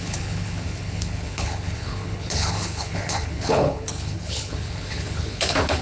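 Perforated steel ladle scraping and clinking against an aluminium kadai as mashed chana dal is stirred into bubbling syrup. A steady low bubbling runs underneath, with scattered clinks; the loudest comes about three and a half seconds in and a quick few come near the end.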